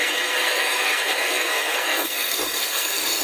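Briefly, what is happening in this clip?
Angle grinder in a bench stand running steadily while the tip of a 9 mm twist drill bit, held in a wooden jig, is ground against its disc.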